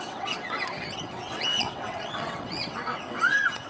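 A crowd of birds calling over one another: many short, arched chirps and squawks overlapping, with one louder call about three and a half seconds in.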